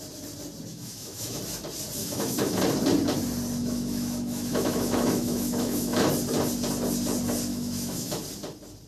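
Rubbing and scraping strokes on a writing surface for about eight seconds, with a faint steady hum partway through.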